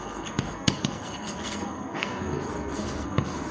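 Chalk writing on a chalkboard: faint scratching of the chalk stick forming letters, with a few sharp taps as the chalk strikes the board, the clearest about half a second in.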